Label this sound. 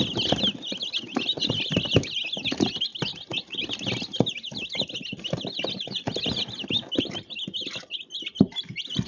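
chick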